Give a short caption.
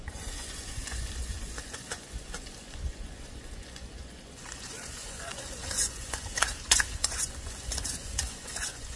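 Chicken with onions and spices frying in a pot on a camping gas stove.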